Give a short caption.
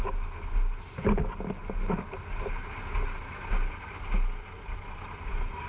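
Fire truck engines running steadily at a scene where the trucks are pumping through hoses laid in the street, heard through low buffeting on a body-worn microphone.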